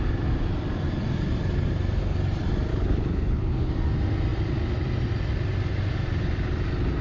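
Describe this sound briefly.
BMW G650 Xcountry's single-cylinder engine running while the motorcycle is ridden, its pitch climbing and dropping with the throttle, under a steady rush of wind and road noise.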